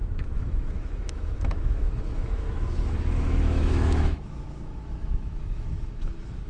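A motor vehicle engine grows louder as it passes close, then cuts off abruptly about four seconds in. Wind rumbles on the microphone of a moving bicycle throughout.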